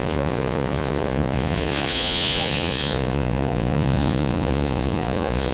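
An articulated trolleybus pulls away through a busy bus and trolleybus terminus with a steady low hum of running vehicles. About one and a half seconds in, a loud burst of compressed-air hiss lasts about a second and a half, typical of a bus's pneumatic brake or door air release.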